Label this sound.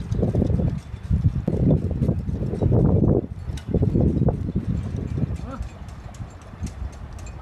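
wind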